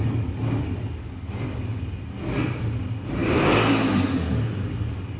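Honda CG 125's single-cylinder four-stroke engine running just after start-up. The throttle is blipped once, about three and a half seconds in, before the engine settles back to idle.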